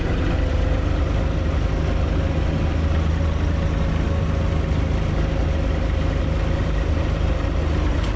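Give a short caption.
UTB 445 tractor's four-cylinder diesel engine running steadily under way, heard from inside the cab.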